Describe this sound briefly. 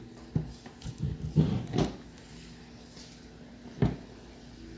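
Silicone spatula stirring and folding stiff, cooked play dough in a ceramic crock pot insert, making irregular soft knocks and scrapes as the spatula and dough hit the pot's side. The dough is thick and nearly done, coming away from the pot.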